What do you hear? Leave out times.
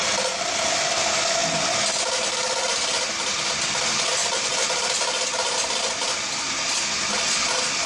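Electric hand mixer whipping egg white in a small stainless steel pan: a steady motor whir with scattered clicks.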